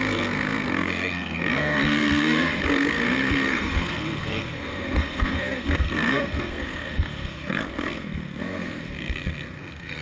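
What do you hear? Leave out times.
Kawasaki motocross bike's engine racing, its revs climbing and dropping again and again through the gears, with steady wind rush and scattered sharp knocks from the bike over the rough track.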